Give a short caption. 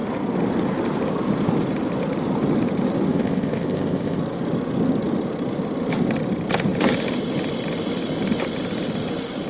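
Bicycle riding along a city street: steady tyre and road rumble, broken by frequent sharp clicks and rattles over bumps.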